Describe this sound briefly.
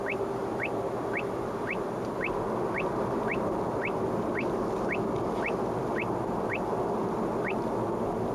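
Uniden R7 radar detector sounding its Ka-band alert.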